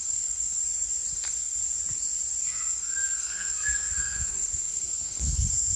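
Steady high-pitched insect drone in a forest, with a faint bird call about halfway through. Near the end there is a short low bump on the microphone.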